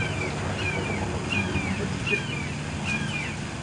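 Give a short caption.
Outdoor ambience.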